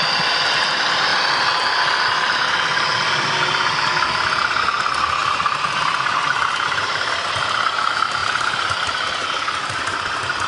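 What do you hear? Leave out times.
Model trains running on a model railway layout, with a steady whir of small electric motors and wheels rolling on the rails.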